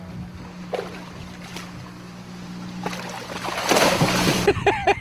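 A boat motor idles with a steady low hum. About four seconds in, a hooked king salmon thrashes at the surface beside the boat and throws up a loud splash, followed by a few short excited shouts.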